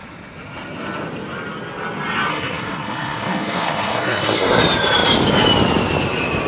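A-10 Warthog's twin TF34 turbofan engines whining as the jet flies low past, growing louder to a peak about four seconds in. The whine then drops in pitch as it passes and starts to move away.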